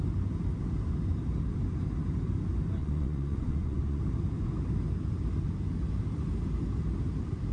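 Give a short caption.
Steady low rumble of a Boeing 737's CFM56 turbofan engines and rushing air, heard inside the passenger cabin during the descent toward landing.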